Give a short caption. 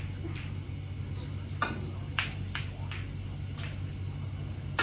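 Snooker balls clicking as shots are played: a handful of sharp clicks of cue tip and balls striking each other.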